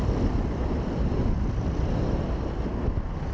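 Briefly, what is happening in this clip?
Road traffic heard from a moving bicycle on the shoulder, mixed with wind rushing on the camera microphone: a loud, steady, mostly low rush of noise.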